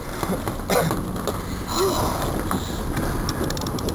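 Baitcasting reel being cranked to bring in a heavy fish, with a few scattered clicks and knocks over a steady low rumble.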